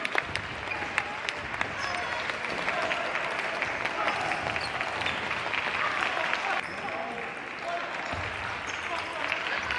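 Busy table tennis hall: scattered sharp clicks of celluloid-type ping-pong balls striking tables and paddles across several tables, over a steady hubbub of voices.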